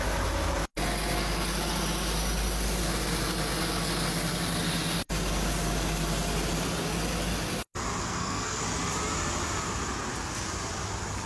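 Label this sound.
traffic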